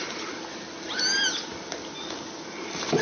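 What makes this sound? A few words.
kitten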